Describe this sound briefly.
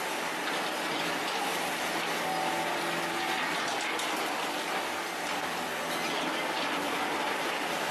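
Two hydraulic excavators, one a Kobelco, running steadily while their bucket and demolition attachment clank and scrape through concrete rubble and scrap metal, with repeated knocks over a steady machine hum.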